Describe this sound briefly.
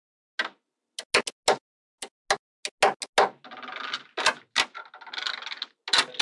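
Magnetic balls clicking sharply as they snap together, in quick irregular clicks.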